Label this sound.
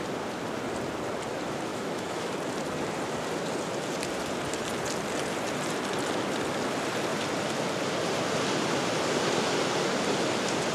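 ambient noise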